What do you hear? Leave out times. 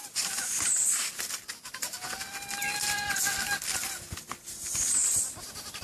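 Goats bleating.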